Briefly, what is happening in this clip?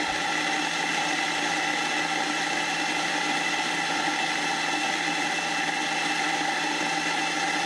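Ceado E6P coffee grinder grinding espresso beans into a portafilter.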